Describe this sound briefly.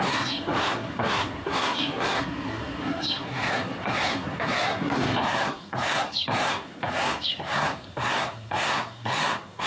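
Hand scraping and sanding strokes on the stripped solid elm edge of a mid-century dining table.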